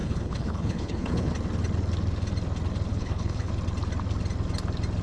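Mercury outboard motor idling, pushing the boat along at low speed with a steady, even hum.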